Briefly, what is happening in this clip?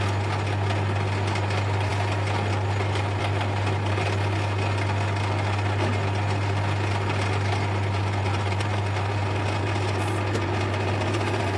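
Metal lathe running steadily, its chuck spinning a bar of aluminium stock while the tool turns it down, with a constant low hum from the machine.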